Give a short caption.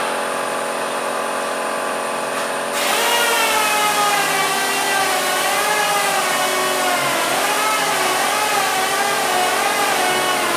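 A machine's whine whose pitch wavers slowly up and down without a break, like a power tool working under changing load.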